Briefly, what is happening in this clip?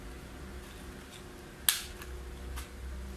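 Hard plastic clicks from Beyblade top and launcher parts being handled and snapped together.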